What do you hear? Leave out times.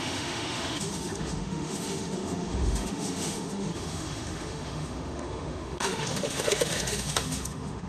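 Kitchen sounds of water pouring and splashing, with clinks and knocks of metal pots and utensils scattered through.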